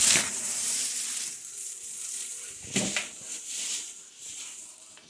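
Rustling and scraping noise from cloth rubbing close against the microphone as the camera is handled, with a louder bump about two and a half seconds in.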